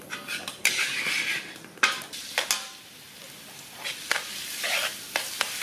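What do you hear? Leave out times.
Minced garlic sizzling in hot oil in a steel wok, with a metal ladle clinking and scraping against the wok as it is stirred.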